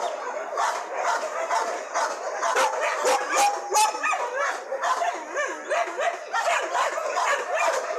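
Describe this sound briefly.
A group of dogs in kennel runs barking and yipping. Their calls overlap continuously, with no pause.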